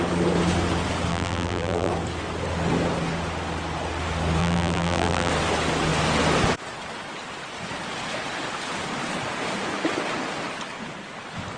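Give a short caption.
A low-flying aircraft passing over the sea.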